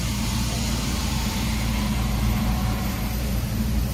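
Gas-heated continuous frying machine running: a steady low mechanical hum with its burner lit.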